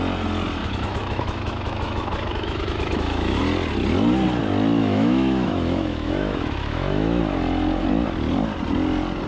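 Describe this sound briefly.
Two-stroke dirt bike engine of a 2024 KTM 300 TBI revving up and down over and over under riding load, its pitch climbing and dropping with each blip of the throttle.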